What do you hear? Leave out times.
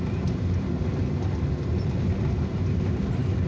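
Cabin noise inside a Proton Wira 1.6 automatic sedan on the move: a steady low rumble of its four-cylinder engine and tyres on a rough, narrow lane.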